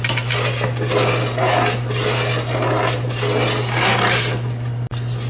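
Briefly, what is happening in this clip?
A spoon scraping and knocking around the inside of a large metal stockpot while a hot coconut-milk and corn mixture is stirred. It comes as repeated scraping strokes with a few sharper clinks against the pot.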